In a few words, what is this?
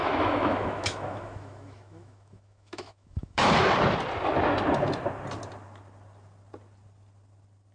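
shotgun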